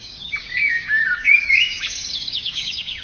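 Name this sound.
songbird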